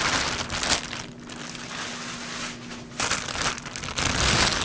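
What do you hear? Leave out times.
Ingredients poured from a plastic bag onto ground meat in a metal tray: the bag crinkles and rustles, and metal clinks now and then.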